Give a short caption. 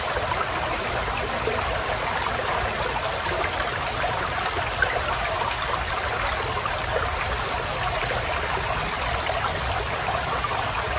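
Shallow creek water trickling and babbling steadily over rocks and stones, with a steady high-pitched drone underneath.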